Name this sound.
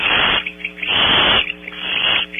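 barn owl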